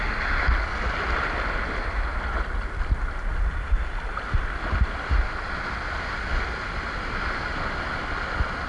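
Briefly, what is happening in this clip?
Steady rush of water and wind as a kiteboard rides through light chop, with low rumbling and scattered short thumps.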